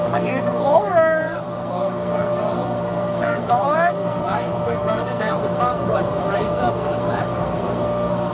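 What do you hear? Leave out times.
Automatic tunnel car wash equipment running an empty test cycle: a steady machinery hum made of several held tones from pumps and motors, over the hiss of water spray.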